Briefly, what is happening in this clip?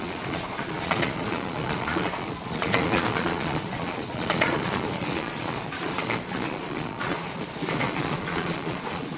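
Automatic flat earloop face mask production line running: a steady mechanical clatter with repeated short clacks as the machines cycle.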